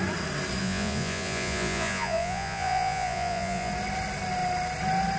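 4x4 engine running while a winch whines steadily, hauling the mud-stuck vehicle forward on its line. The whine comes in about one and a half seconds in, dropping quickly in pitch as it takes the load, then holds steady.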